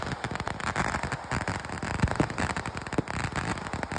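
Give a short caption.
A vedikkettu fireworks display: a continuous barrage of shells launching and bursting, with many sharp bangs over dense crackling.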